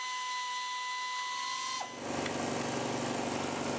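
Pneumatic air ratchet running on the valve-cover bolts of a small engine, loosening them. It gives a steady high whine for about two and a half seconds, then a rougher, noisier buzz to the end.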